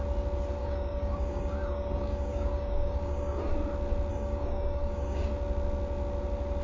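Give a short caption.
Steady low electrical hum with a thin high whine over it, and a few faint short squeaks now and then.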